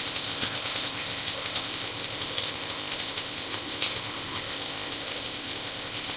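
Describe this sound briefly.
Freshly added chopped onions sizzling in hot oil in a kadai, a steady hiss as they begin to fry.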